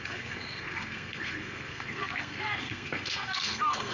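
Voices during a dog agility run: the handler calls out to the running dog, louder near the end, over an outdoor background of other people talking.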